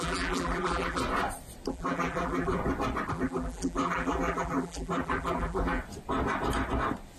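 A coin scratching the coating off a scratchcard in quick, quiet strokes. It comes in several runs of a second or two, broken by short pauses.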